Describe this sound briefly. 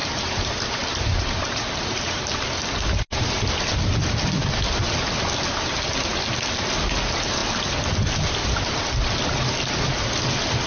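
Steady rain, with individual raindrops ticking through an even hiss.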